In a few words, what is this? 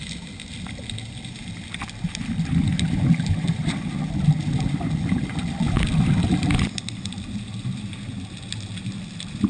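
scuba bubbles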